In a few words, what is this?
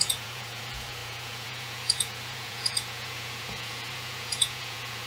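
computer mouse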